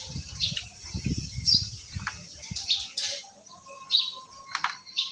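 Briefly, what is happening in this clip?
Close-up eating sounds: shells of boiled shellfish clicking as they are pried apart by hand, with stretches of chewing and mouth noise. Small birds chirp over and over in the background.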